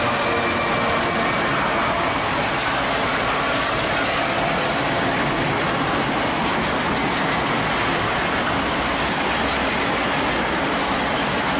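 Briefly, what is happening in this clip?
A DB Cargo Class 66 diesel locomotive passes.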